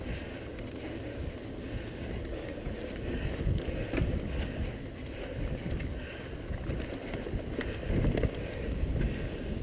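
Mountain bike ridden fast down a dirt singletrack: continuous low rumble of tyres over the trail and wind on the microphone, with a couple of light clicks or rattles from the bike.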